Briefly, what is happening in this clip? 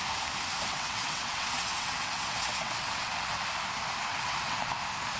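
Steady, loud hiss of steam venting from the top of the boiler of Milwaukee Road 261, a 4-8-4 Northern-type steam locomotive standing with steam up.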